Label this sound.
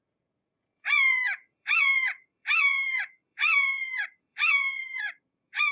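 hawk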